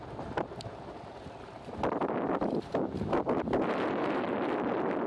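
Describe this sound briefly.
Wind buffeting the microphone of a moving off-road vehicle on a rough dirt trail, with scattered knocks and jolts.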